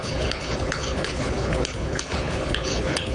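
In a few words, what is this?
kissing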